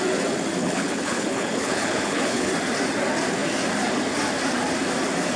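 Steady background din of a busy indoor exhibition hall, an even wash of noise with no distinct events.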